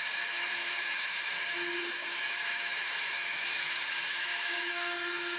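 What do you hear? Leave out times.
A high-speed machine running steadily.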